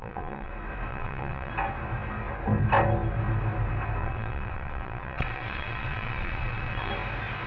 Ulu Pandan Bridge Sunset Way - Ulu Pandan walkway